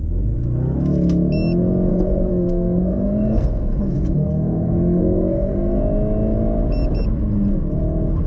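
Ford Focus RS's 2.3-litre turbocharged four-cylinder at full throttle from a standstill, heard inside the cabin: the engine note climbs with the revs, drops at an upshift, and climbs again, twice over.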